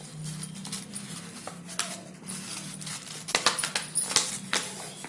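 Sheet of chart paper rustling and crackling as it is folded into thirds and creased by hand, with a denser run of sharp crackles from about three seconds in.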